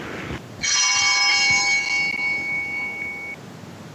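Altar (sanctus) bell struck once, a bright ring starting about a second in and fading away over about three seconds. It is rung to mark the elevation of the consecrated Host.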